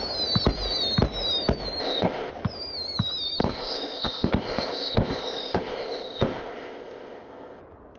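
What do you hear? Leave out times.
Aerial fireworks going off overhead: about fourteen sharp bangs at irregular intervals, with high whistles falling in pitch between them.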